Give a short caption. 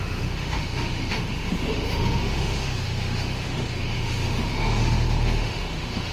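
JCB backhoe loader's diesel engine running as the machine works earth with its front bucket, the engine note swelling louder several times under load.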